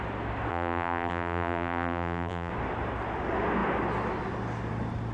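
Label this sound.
aircraft engine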